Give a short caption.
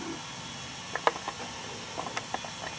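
Scattered light, sharp clicks and ticks, a few at a time, over a steady hiss.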